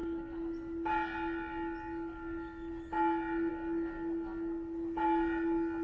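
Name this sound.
bell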